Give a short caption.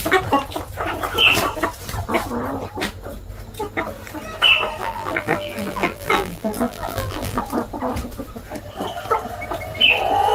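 Brown laying hens crammed in woven bamboo cages clucking as they are handled.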